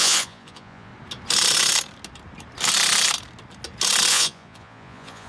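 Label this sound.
impact wrench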